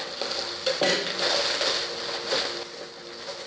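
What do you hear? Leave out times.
Bubble wrap crinkling and rustling in irregular bursts as it is handled and pulled open by hand.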